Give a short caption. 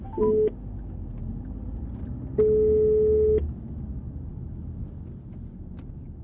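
Steady rumble of a car on the road with a telephone ringback tone over it.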